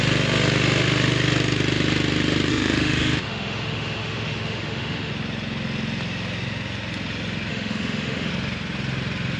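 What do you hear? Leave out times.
Small engine of a homemade Pinzgauer-style 6x6 off-road buggy running steadily as it crawls over the forest floor.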